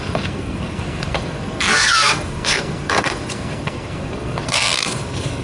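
Red backing liner being peeled off a car vent visor's adhesive tape in four short pulls, each a brief rasping rip; the loudest come about one and a half seconds in and again about four and a half seconds in.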